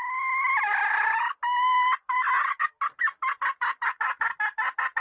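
Red junglefowl hen cackling. The call opens with a long call that rises in pitch and holds, then a second held note, and breaks into a fast run of short clucks, about five a second, that stops just before the end.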